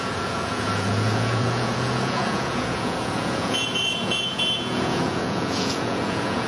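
Road traffic of motorcycles, cars and auto-rickshaws running past in a steady wash of engine and tyre noise, with an engine drone passing about a second in. Around the middle comes a quick run of short high beeps, from a vehicle horn.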